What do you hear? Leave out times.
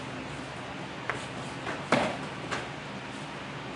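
Padded practice sticks striking during a stick-fighting sparring bout.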